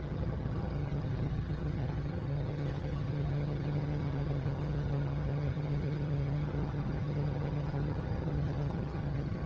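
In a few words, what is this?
motorcycle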